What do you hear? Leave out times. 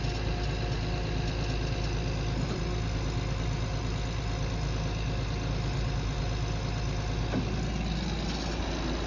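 John Deere 5460 forage harvester's diesel engine running steadily, heard from the operator's cab.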